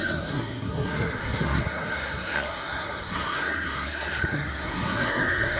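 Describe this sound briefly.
Nitro-engined RC helicopter in flight: a high engine whine that rises and falls in pitch as it manoeuvres.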